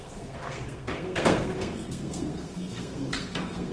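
Scattered knocks and rustles of people handling things at a meeting table, the loudest a sharp knock about one and a half seconds in.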